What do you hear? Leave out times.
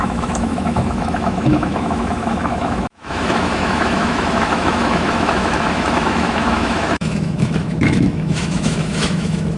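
Cut potato strips deep-frying in a small saucepan of oil: a steady bubbling sizzle. Before it, fainter crackling as a wooden stick tests the hot oil; afterwards a few sharp knocks.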